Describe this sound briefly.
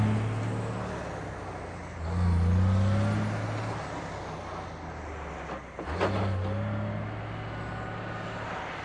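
Semi truck's diesel engine pulling away and accelerating through the gears, its note rising several times and dropping back at each shift.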